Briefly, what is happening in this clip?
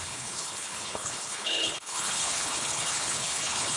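Heavy rain falling steadily, a continuous hiss.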